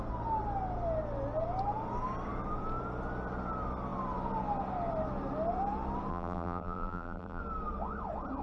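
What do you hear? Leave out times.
Fire-engine siren wailing in slow rising and falling sweeps.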